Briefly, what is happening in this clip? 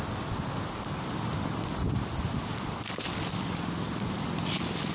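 Small wood fire burning with faint crackles and a few sharp pops, over a low steady background rumble.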